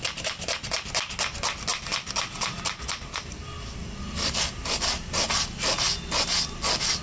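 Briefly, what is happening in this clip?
A small serrated knife dicing a red onion on a wooden cutting board.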